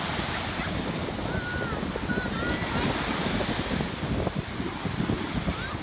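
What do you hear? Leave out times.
Small surf breaking and washing up the sand at the water's edge.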